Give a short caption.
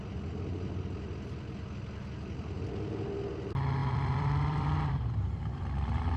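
The blown rat rod's supercharged engine idling with an uneven, lumpy run.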